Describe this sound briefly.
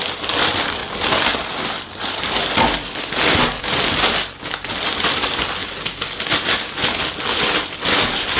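A plastic zip-lock bag and foil-wrapped packets crinkling and rustling as they are handled and the packets are pulled out of the bag, with a few louder crinkles among the steady crackle.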